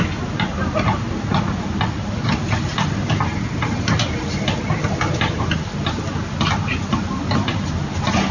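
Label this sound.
clicks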